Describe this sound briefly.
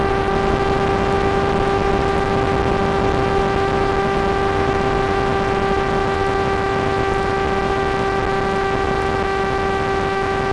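Steady electrical buzz at one unchanging pitch with overtones, over a constant hiss. This is noise on the audio channel of the analog FPV video link, as recorded by the ground-station DVR.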